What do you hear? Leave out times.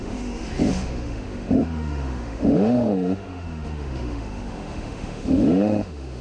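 KTM 150SX single-cylinder two-stroke dirt bike engine being ridden.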